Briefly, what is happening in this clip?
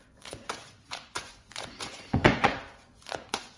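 Tarot deck shuffled by hand: a steady run of small card clicks and slaps.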